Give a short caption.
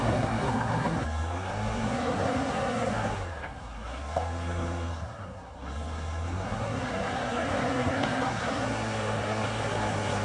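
Caterpillar D7R crawler dozer's diesel engine working under load as the blade pushes brush and earth.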